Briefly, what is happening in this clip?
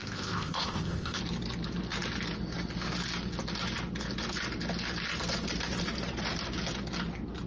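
Crinkling and crackling of a small plastic or foil packet being handled and opened by hand, irregular clicks with a few sharper snaps, over a steady low hum.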